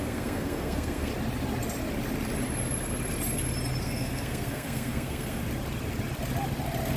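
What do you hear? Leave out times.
Steady low rumble and hum of a vehicle running, with no sharp events.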